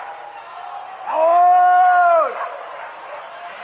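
A hunting dog howling: one long, level-pitched howl of about a second near the middle, rising in at the start and dropping away at the end.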